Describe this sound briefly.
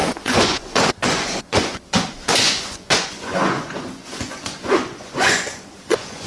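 A fabric duffel bag being handled and packed.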